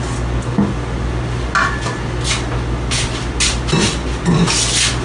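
A stainless-steel mixing bowl knocks and scrapes while cake batter is emptied from it into a round aluminium cake pan. There are a few sharp metal clanks, the loudest about four seconds in, then short scraping sounds.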